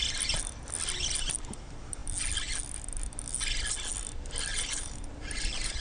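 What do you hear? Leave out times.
Fishing reel being cranked to bring in a hooked bass.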